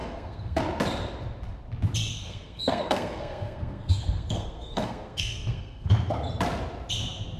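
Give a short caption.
A racketball rally.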